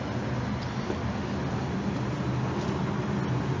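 A car's four-cylinder engine idling, a steady low hum.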